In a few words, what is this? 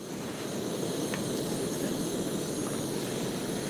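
camping stove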